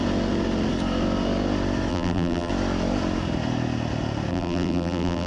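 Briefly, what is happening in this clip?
Several motocross bikes racing together, their engines revving up and down through the gears, loud and continuous.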